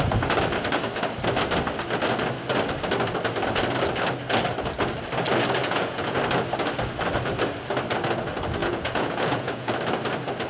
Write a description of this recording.
Sv. Urban church, rain and wind, rain drops on metal porch roof, (PCM D-50)